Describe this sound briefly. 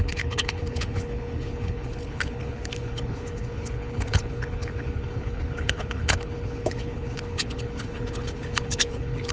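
Metal scraper blade chipping broken back-glass fragments off an iPhone 12 Pro Max: faint, irregular scrapes and small clicks that come and go throughout. A faint steady hum runs underneath.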